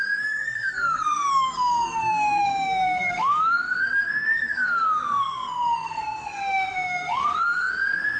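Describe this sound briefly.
Fire engine's siren on a wail.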